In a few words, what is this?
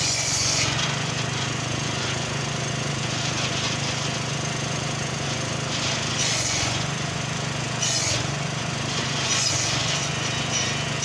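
circular saw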